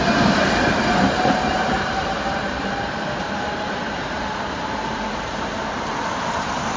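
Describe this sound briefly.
A city tram passing on curved street track, its wheels rumbling and squealing thinly on the rails.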